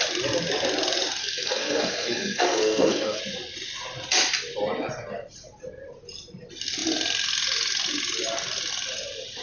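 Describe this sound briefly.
People talking.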